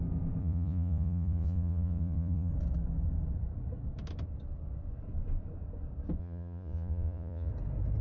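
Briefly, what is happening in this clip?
Volvo FH 460 truck's 13-litre six-cylinder diesel engine running under way at low town speed, heard from inside the cab together with road noise as a steady low rumble.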